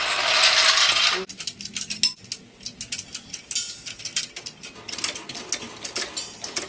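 A floor jack is rolled along concrete with a loud rushing scrape for about two seconds. Then its handle is pumped to raise the axle and take the weight off the front leaf spring, giving a run of quick metallic clicks and ratcheting.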